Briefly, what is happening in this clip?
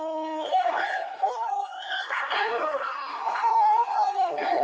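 A recording of dogs howling in chorus, played through a JBL Flip 4 portable speaker: many overlapping howls that rise and fall in pitch.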